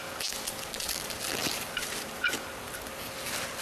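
Packaging crinkling and small handling clicks as a brass gas regulator is unwrapped and handled, with two sharper clicks about half a second and two and a half seconds in.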